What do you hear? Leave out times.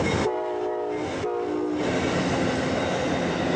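Amtrak passenger train's GE P42DC locomotive horn played as a horn show.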